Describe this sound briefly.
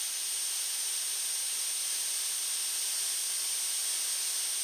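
Heat gun blowing steadily: an airy hiss with a faint high whine.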